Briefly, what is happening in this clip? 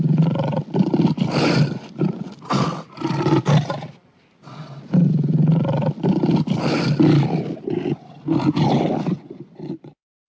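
Tiger roaring and snarling in three long bouts, each made of several loud surges.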